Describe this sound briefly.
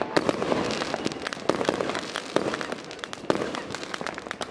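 Fireworks going off in large numbers at once: a dense, unbroken run of bangs, pops and crackling with no pause.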